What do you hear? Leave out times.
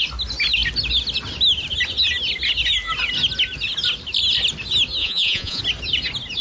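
A flock of young chicks peeping steadily: many short, high peeps overlapping in a continuous chorus.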